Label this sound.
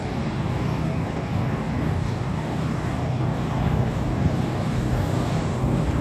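traffic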